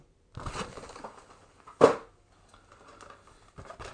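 Action-figure boxes with plastic blister windows being handled and swapped, the plastic crinkling and rustling, with one sharp, loud crackle about one and a half seconds in.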